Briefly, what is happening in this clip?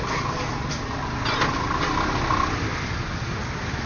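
Steady low rumble of market background noise, with a few light knocks as a gutted fish is shifted about on a wet wooden chopping block.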